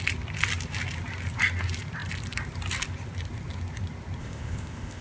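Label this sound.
baby toy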